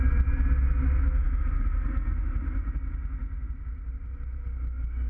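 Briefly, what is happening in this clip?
Valtra N101 tractor's engine running under load, heard from inside the cab.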